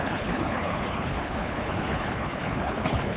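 Steady outdoor background noise, a broad rumble and hiss, with one sharp knock about three seconds in.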